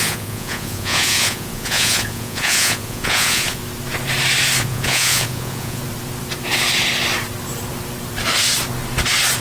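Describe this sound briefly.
A folded blue paper towel rubbing wax-and-oil butcher block conditioner into sanded walnut box pieces.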